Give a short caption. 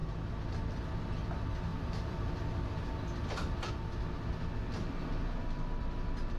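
Echizen Railway MC6001 electric railcar standing at a station, its onboard equipment giving a steady hum with a few sharp clicks.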